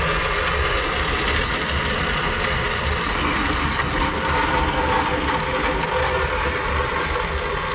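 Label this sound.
draining water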